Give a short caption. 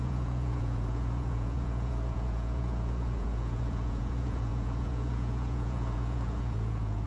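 Light aircraft's piston engine and propeller running steadily at run-up power.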